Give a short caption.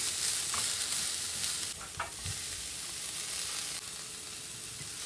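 Julienned carrots, shredded cabbage and green onions sizzling in a hot stainless steel skillet as they are stirred with a wooden spatula.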